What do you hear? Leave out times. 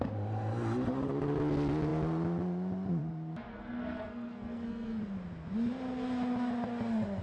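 Rally car engines at full throttle on a tarmac stage.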